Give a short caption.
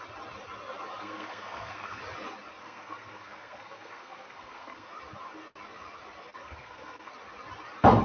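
Low steady hiss of an open microphone with faint room noise.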